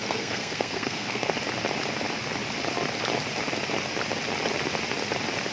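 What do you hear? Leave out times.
Heavy rain pattering steadily, dense with raindrop ticks, over the rushing water of a river in flood.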